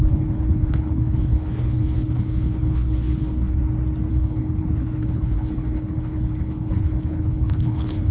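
Steady low rumble with a constant hum, typical of outdoor background such as distant traffic or a running machine, with a few faint light clicks and taps.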